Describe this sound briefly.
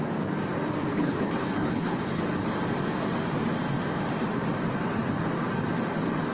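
Steady rolling and running noise of a Chemnitz Citybahn tram passing close by and pulling into the stop.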